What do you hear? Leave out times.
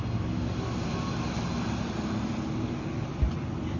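Steady low rumble of a car driving along a road.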